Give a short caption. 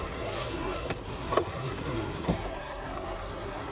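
Steady hum of the Chevrolet Kodiak ambulance's engine idling.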